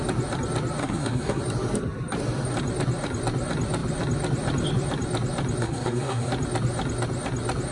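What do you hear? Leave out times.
Epson EcoTank ET-2760 inkjet printer printing a page: a steady mechanical whir and hum of the print head and paper feed.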